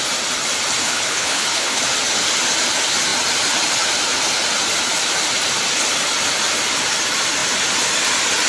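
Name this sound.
rain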